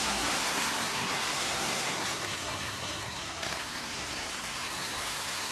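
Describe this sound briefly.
Steady rain falling on pavement and parked motorcycles.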